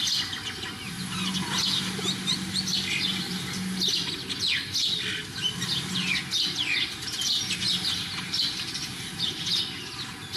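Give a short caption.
Small birds chirping busily all through, many short sharp calls overlapping. A low drone comes and goes several times underneath.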